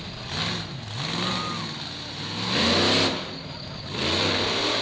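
Monster truck engine revving in repeated bursts, about four, the pitch rising and falling with each throttle stab, loudest about three seconds in and again near the end.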